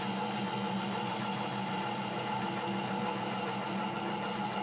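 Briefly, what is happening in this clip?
Metal-cutting lathe running under power feed with a steady motor and gear whine while the tool takes a roughing cut on a white plastic cylinder, throwing off curled chips.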